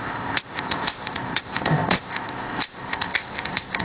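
Sharp clicks at an irregular three or four a second: a barbecue lighter's piezo igniter firing sparks across the gap between two screws set into a PVC combustion chamber.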